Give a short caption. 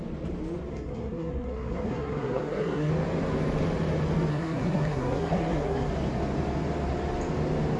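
Scania L94UB single-deck bus running, heard from inside the passenger saloon.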